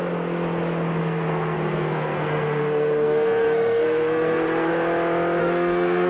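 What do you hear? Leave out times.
Race truck's engine heard from inside the cab while it laps a short oval.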